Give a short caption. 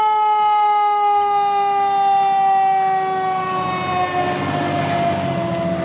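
Fire engine running Code 3.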